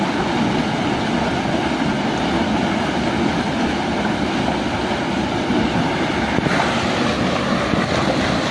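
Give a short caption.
Water rushing steadily out through the opened sluice gate of a tiger-prawn pond and churning into the harvest net held in the outflow, as the pond is drained for harvest.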